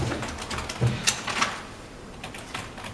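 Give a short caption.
Irregular small clicks, taps and rustles of things being handled on a desk: a spiral notebook and other items taken out of a handbag and set down.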